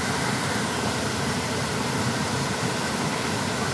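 Small waterfall pouring into a pool: a steady, even rush of falling water with no change.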